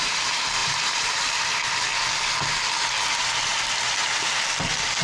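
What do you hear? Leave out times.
Ham steaks sizzling steadily as they fry in a skillet, with occasional sharp clicks of a metal fork against the pan as the slices are turned over.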